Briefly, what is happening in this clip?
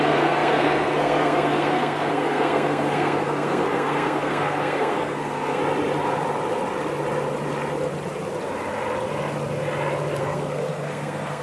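Helicopter flying over.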